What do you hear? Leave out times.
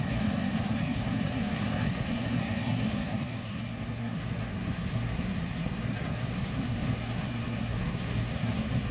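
John Deere 9860 STS combine's diesel engine and threshing machinery running steadily under load while it harvests soybeans with a flex draper header.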